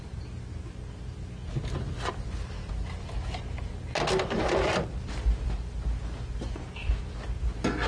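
Wooden cabinet door being opened and an album pulled out from inside: a few light knocks and clicks, then a louder burst of knocking and scraping about halfway through, and another short clatter near the end.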